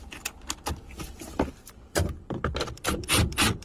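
Irregular metallic clicks and knocks of a socket and cordless impact wrench being handled and fitted onto a rear strut's upper mount nut, louder in the second half.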